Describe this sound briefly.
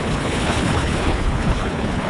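River water rushing around a whitewater raft, with wind buffeting the microphone.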